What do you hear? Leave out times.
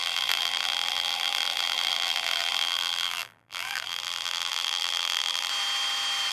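Power drill boring upward into the wooden keel timber under a boat hull.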